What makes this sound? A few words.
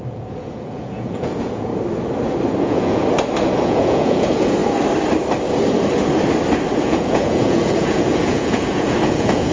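train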